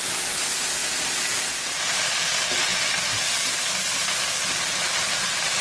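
Black rice and vegetables sizzling in a hot oiled frying pan as a wooden spatula stirs them through, a steady frying hiss.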